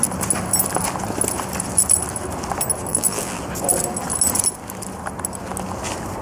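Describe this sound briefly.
Two small dogs playing.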